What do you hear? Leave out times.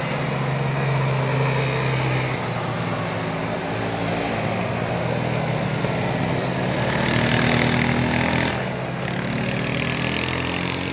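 Several small ATV (quad) engines racing around a dirt oval. Their engine notes overlap and rise and fall as the quads accelerate and pass.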